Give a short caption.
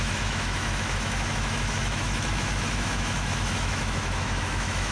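Massey Ferguson 385 tractor's diesel engine running steadily under load, powering a wheat thresher off its PTO.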